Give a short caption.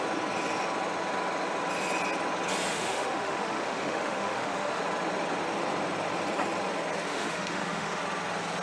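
John Deere 6155R tractor's six-cylinder diesel engine running steadily, heard from inside the cab while it tows two loaded grain trailers.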